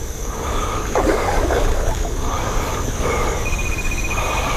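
A hooked fish being reeled in on a rod, the reel winding in several spells of a second or so, over a low rumble of wind on the microphone.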